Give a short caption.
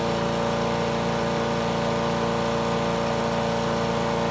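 SuperHandy mini wood chipper's 7 HP 212cc gas engine running steadily.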